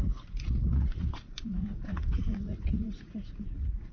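Sharp clicks of a knife cutting through potatoes held in the hand over a metal plate, with a low rumble in the first second or so. Through the middle comes a low, wavering, voice-like call.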